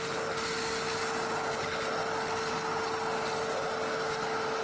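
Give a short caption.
Kärcher WD1 wet-and-dry vacuum cleaner running steadily with a constant whine and rushing air, its hose nozzle sucking up a pile of gravel and soil.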